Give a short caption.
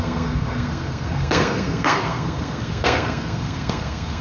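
Baseballs popping into catchers' mitts during bullpen pitching.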